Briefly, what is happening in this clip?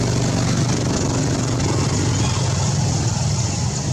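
Steady low rumble of a motor vehicle engine running close by.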